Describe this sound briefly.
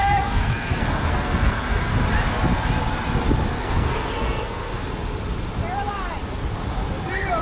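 Wind rumbling on the microphone, with scattered distant calls and shouts from players and spectators across the softball field.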